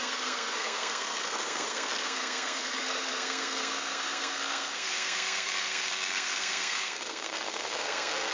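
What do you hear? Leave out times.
The 48-cylinder Kawasaki-based motorcycle engine is being started with an auxiliary donkey engine. A brief first attempt dies away.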